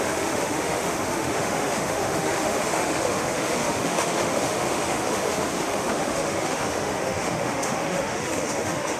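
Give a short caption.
Whitewater rapids in a shallow stream, water rushing and splashing over and around rocks in a steady roar of noise.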